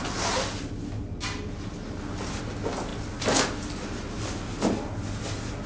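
Clothing rustling as a hoodie is pulled off: a series of short fabric swishes, the loudest about three and a half seconds in.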